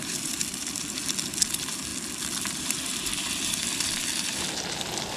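Potato slices sizzling in butter in a pan over a canister backpacking stove, with the burner's steady hiss underneath and a few faint clicks.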